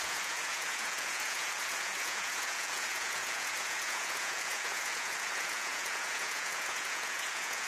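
Large audience applauding loudly and steadily: many people clapping at once in a dense, even wash of claps.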